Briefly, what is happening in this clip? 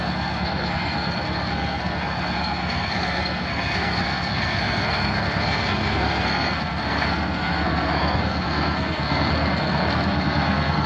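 Detroit Diesel 8V92 two-stroke V8 diesel engine running steadily.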